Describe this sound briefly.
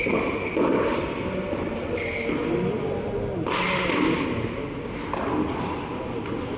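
Frontón rally with a soft tennis ball: the ball smacks against the wall and the players' hands several times at irregular intervals, each hit echoing in the high-walled court.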